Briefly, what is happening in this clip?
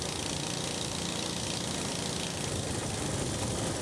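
Minibike's small single-cylinder engine running steadily under way, a chugging small-engine note that holds even throughout.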